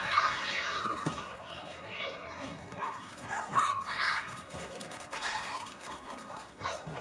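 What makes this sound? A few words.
children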